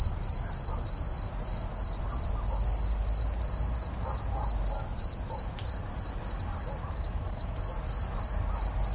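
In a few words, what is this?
insect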